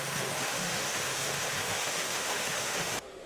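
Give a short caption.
Water jetting from a hose and splashing onto steel floor grating: a steady rushing hiss with a low hum underneath.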